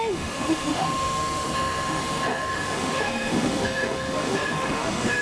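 Durango & Silverton K-36 steam locomotive No. 482 rolling slowly past as it comes to a stop at a flag stop, with a steady loud hiss of steam and steady high squealing tones from the brakes and wheels, plus a few brief clanks.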